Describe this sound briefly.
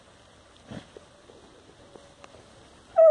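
Hunting dog howling in three steady, pitched calls.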